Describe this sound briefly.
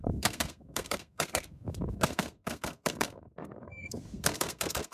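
AR-15 pistol fired in rapid semi-automatic strings.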